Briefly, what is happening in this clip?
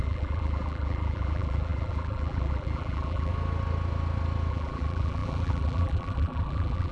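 Motorcycle engine running steadily with a low hum as the bike rides along, heard from on board.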